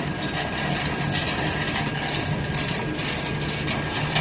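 Chain link fence weaving machine running in jog (inching) mode to feed out wire. It makes a steady low motor hum with a thin steady high whine, and scattered clicks come from the mechanism.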